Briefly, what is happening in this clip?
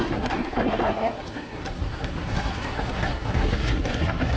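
Mountain bike descending a rough enduro trail: wind buffeting the microphone over tyres rolling on rock and dirt, with the bike's chain and frame rattling in many quick clicks and knocks.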